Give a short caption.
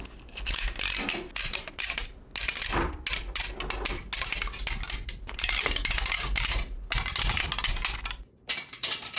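3D-printed plastic support material cracking and snapping as it is peeled and torn off printed parts, in irregular runs of crackling with short pauses between pulls.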